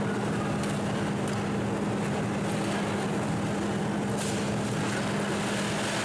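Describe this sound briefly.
Volvo EC290C tracked excavator's diesel engine running steadily under hydraulic load, with a constant hum. Several times, brick and masonry crumble and fall as the arm pulls the building down.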